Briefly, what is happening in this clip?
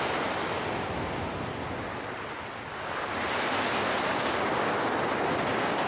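Small waves breaking and washing up on a sandy beach.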